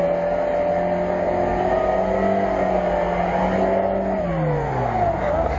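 Lada Niva engine revving hard under load as the car claws up a steep slope: the revs rise at the start, hold high for about four seconds, then drop back near the end.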